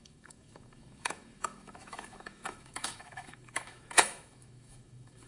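Plastic housing of a Winner analog multimeter being pressed shut and handled: a series of light clicks and knocks, the loudest about four seconds in.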